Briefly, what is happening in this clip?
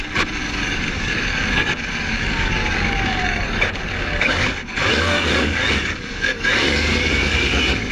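Onboard sound of a Kyosho MP9e TKI3 electric 1/8 buggy at speed.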